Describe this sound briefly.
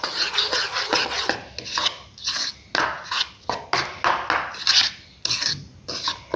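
A spoon stirring and beating thick chickpea-flour batter in a bowl to work out the lumps, with quick, irregular taps and scrapes against the bowl.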